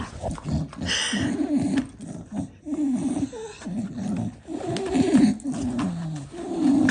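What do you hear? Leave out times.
Staffordshire bull terrier chewing and tearing at cardboard held under her paw, making repeated low grunting, piggy noises between bites, with a few sharp cardboard-tearing sounds.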